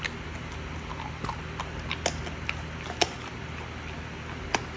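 Border collie chewing a piece of meat jerky: irregular sharp crunching clicks, about eight of them, over a faint steady low hum.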